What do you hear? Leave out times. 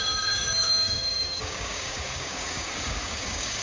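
Rushing water of a small waterfall pouring into a pool.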